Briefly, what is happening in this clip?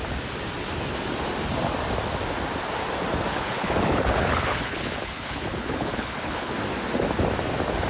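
Ocean surf washing on the beach, with wind on the microphone.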